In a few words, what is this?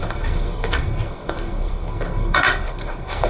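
dishes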